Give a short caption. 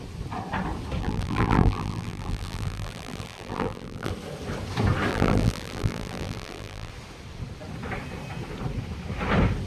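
Strong wind buffeting the microphone as a low rumble, over choppy sea waves slapping and splashing against a steel pontoon barge.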